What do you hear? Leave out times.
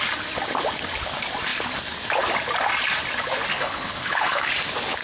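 A metal ladle stirring curry in a wok, the liquid sloshing, with scattered sharp clicks and knocks of the ladle against the pan.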